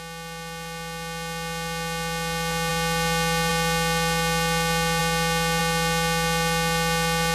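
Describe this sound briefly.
Steady electrical hum and buzz, a fixed set of tones that never changes.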